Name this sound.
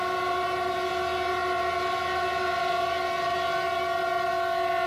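train horn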